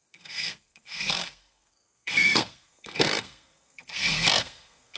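Cordless impact driver driving 2-inch screws through cement-based Hardie board siding to tack the sheet to the wall, run in five short trigger bursts with its motor whine rising and falling each time.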